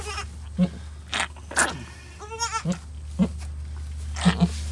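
A nanny goat licking her newborn kid clean: short wet licking clicks and brief low murmurs, with one short wavering bleat about two and a half seconds in.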